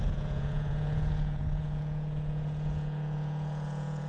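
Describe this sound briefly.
Pro stock diesel pickup truck engine running hard at a steady pitch.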